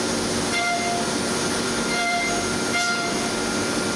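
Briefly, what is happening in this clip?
HPM 1000U five-axis milling machine cutting metal: a steady high whine from the spinning end mill over a hiss of coolant.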